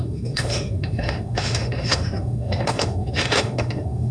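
Hands handling a radio-controlled car's plastic chassis and parts: scattered clicks and taps, the sharpest about half a second in and twice around three seconds in, over a steady low hum.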